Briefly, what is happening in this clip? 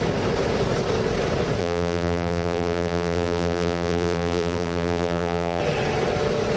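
Porsche engine running hard under throttle, heard from inside the cabin over heavy wind and tyre noise.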